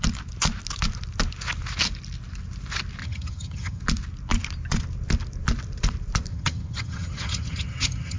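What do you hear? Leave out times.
A screw-in tree step being spun by hand into a pine trunk: irregular sharp clicks and creaks as its threads bite into the bark and wood.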